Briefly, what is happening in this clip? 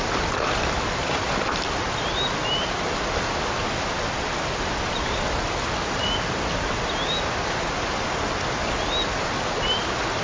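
Steady rush of a woodland stream.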